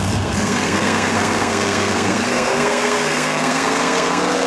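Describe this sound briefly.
Two supercharged V8 drag-racing gassers, 1950s Chevrolets, launching off the line and accelerating hard.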